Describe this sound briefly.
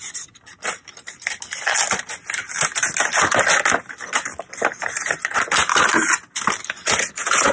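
Plastic bubble wrap crinkling and rustling in irregular handfuls as a parcel is pulled open.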